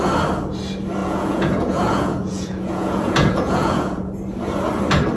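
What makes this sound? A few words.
cable machine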